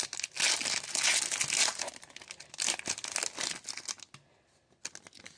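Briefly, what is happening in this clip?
Foil wrapper of an Upper Deck Allure hockey card pack being torn open and crinkled.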